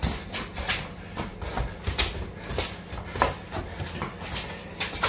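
Quick footwork on a concrete floor: trainers tapping and scuffing, mixed with the soft thuds of a football being dribbled and turned, several irregular touches a second.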